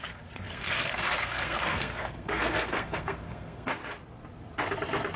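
Plastic Oreo cookie package crinkling and rustling, then cookies being set into a disposable aluminium foil pan with a few light taps and clicks, one sharp click about three and a half seconds in.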